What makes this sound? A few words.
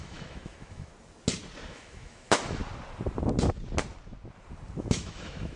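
fireworks battery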